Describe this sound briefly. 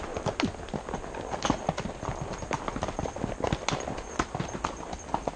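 A horse's hooves clip-clopping on a rocky dirt trail: a steady run of uneven knocks and clicks of hoof on stone and earth.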